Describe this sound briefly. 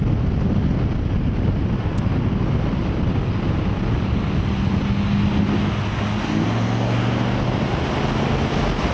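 Car engine running while driving, under heavy wind noise buffeting the microphone.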